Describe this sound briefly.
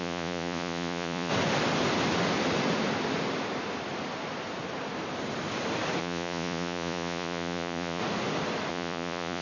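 Sea surf breaking and washing up a beach.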